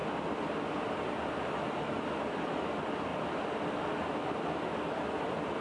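ThyssenKrupp escalator running: a steady, even rushing noise without clicks or rhythm.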